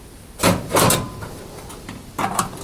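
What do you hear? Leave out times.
A screwdriver driving screws into a sheet-metal access cover on the back of a cooker, with the panel handled against the cooker's metal frame: scattered metallic clicks, scrapes and knocks.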